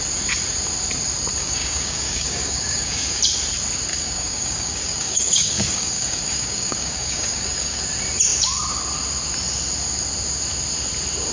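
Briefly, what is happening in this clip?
Steady high-pitched drone of forest insects, with about five short, sharp chirps or clicks standing out over it.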